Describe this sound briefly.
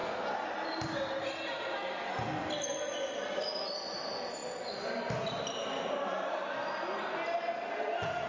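A volleyball being struck with the hands a few times during a rally, each hit sharp and short. There are short high squeaks of sneakers on the gym floor, and a constant chatter of onlooking students underneath.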